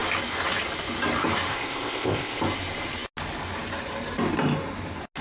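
Spiced potato curry sizzling in a non-stick pan while a wooden spatula stirs and scrapes through it, with scattered short knocks and scrapes. The sound drops out briefly twice.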